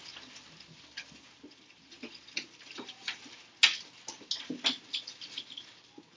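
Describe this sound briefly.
Scattered short clicks, taps and scratchy rustles, irregular and unevenly loud.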